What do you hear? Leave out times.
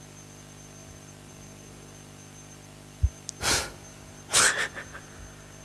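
Low steady hum under near-quiet.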